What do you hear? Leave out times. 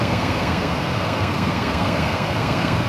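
Industrial axial exhaust fan with an aluminium impeller and WEG electric motor running: a steady, loud rush of air.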